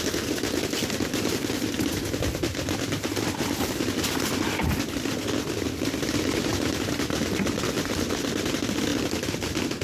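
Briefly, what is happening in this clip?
Continuous close crackling rustle of cucumber leaves and vines being pushed aside and handled while cucumbers are picked, with a few sharper knocks.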